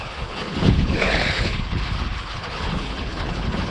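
Wind buffeting the microphone: an uneven low rumble, with a stronger gust about a second in.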